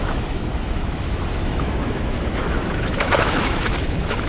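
Steady rush of water pouring below a spillway. About three seconds in there is a short, sudden splash as a hooked northern pike is pulled from the water onto the gravel bank.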